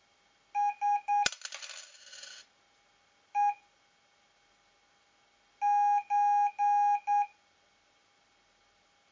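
Morse-code beeps at one steady pitch from a small speaker: three short tones, then a coin dropped onto the table with a sharp clink and about a second of jingling ring, one more short tone, then three long tones and a short one. The dropped coin is deliberate noise of the kind that can corrupt the acoustic Morse transmission between the microcontrollers.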